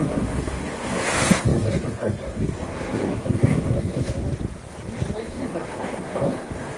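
Water rushing and splashing along the hull of an S2 9.1 sailboat under way through choppy water, with wind buffeting the microphone. A loud burst of spray comes about a second in.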